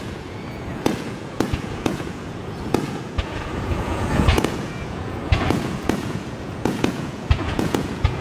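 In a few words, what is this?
fireworks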